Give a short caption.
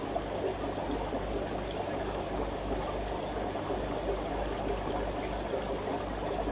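Aquarium water circulating: a steady trickling, pouring sound of flowing water, with a low steady hum underneath.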